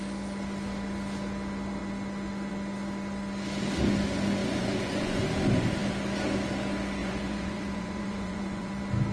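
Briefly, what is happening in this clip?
A steady electrical hum.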